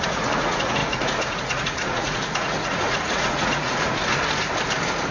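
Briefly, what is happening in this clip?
Tractor-powered homemade garlic harvesting machine running.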